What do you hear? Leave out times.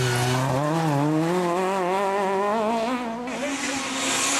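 Peugeot 306 Maxi kit car's 2.0-litre four-cylinder rally engine running hard.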